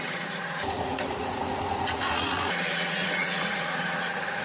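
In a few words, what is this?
belt sander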